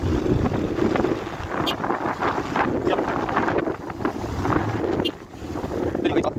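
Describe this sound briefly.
A vehicle running along a road, its low rumble mixed with wind buffeting the microphone.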